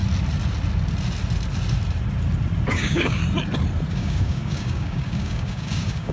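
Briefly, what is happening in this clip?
Passenger coaches rolling past close by: a steady low rumble of wheels on rails.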